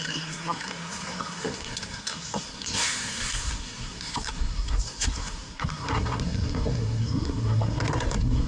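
A boat motor hum comes up about two-thirds of the way through and keeps running, over scattered small clicks and knocks. There is a short rush of noise near the middle and another near the end.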